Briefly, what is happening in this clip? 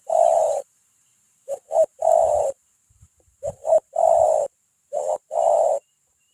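Spotted dove (terkukur) calling as a decoy in the rapid 'tekanan' style.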